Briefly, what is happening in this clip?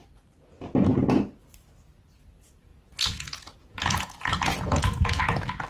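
A spatula stirring crunchy slime full of beads in a glass dish.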